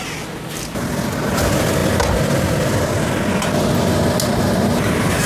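Food sizzling in a frying pan as it is stirred, growing louder about half a second in, with a few sharp clicks of a utensil against the pan.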